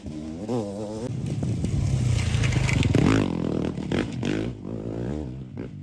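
Dirt bikes revving hard as two of them, one after the other, accelerate out of a rutted dirt corner, the engine pitch rising and falling as each rider opens the throttle. The sound fades near the end.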